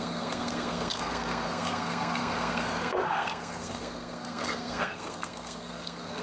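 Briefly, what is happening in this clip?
Crunching and chewing of crispy deep-fried chicharong bulaklak (pork mesentery), with irregular sharp crackles as the crisp pieces are bitten and broken apart, over a steady low hum.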